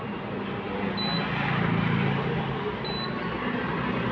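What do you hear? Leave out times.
Induction cooktop running with a steel pot of water on it, its cooling fan and coil humming.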